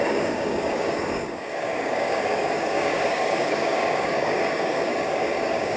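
Gas torch burner firing steadily into a small firebrick forge, a constant hiss while a knife blade is heated for hardening before quenching. The sound drops briefly about one and a half seconds in, then carries on.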